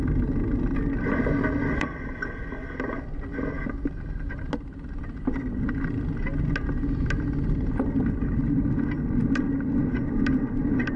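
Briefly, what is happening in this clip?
Riding noise picked up by a camera mounted on a moving bicycle: a steady rumble of tyres and wind, with scattered sharp clicks and knocks as the bike and mount jolt over the road surface.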